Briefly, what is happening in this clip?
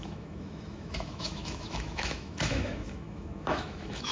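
A kitchen knife scraping and tapping against a whole raw fish on a cutting board, scaling it: a run of irregular sharp scrapes and clicks, some loud, a few in quick clusters.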